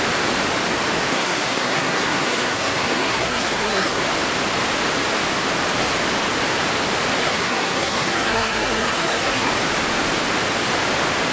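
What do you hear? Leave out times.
Crystal River rushing over its falls: a steady, unchanging wash of white water.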